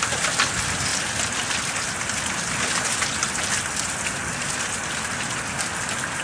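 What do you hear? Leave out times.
Steady rain falling, an even hiss full of fine drop ticks.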